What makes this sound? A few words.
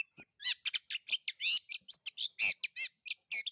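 shrike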